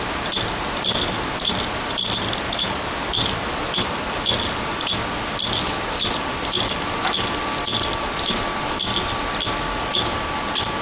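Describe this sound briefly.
Lego Technic pendulum clock with a recoil pin wheel escapement ticking steadily.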